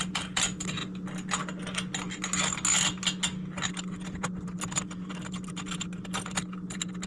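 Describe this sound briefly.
Runs of quick, irregular plastic ratcheting clicks, cable ties being pulled tight by hand, over a steady low hum.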